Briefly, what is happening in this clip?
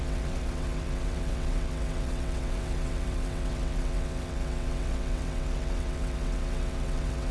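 Steady low electrical hum with several constant tones over a faint even hiss, unchanging throughout.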